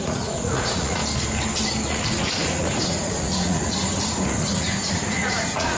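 Wind rumbling on the microphone, with a few light clicks as clothes hangers are hooked onto a drying rack.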